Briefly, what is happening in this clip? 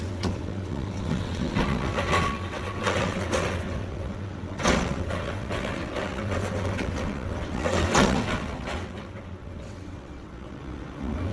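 Diesel engine of a wheeled scrap material handler running steadily, with repeated crunching, scraping and clanging of sheet metal as its orange-peel grapple tears apart an armored truck body.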